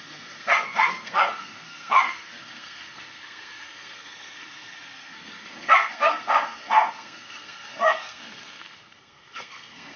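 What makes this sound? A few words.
dog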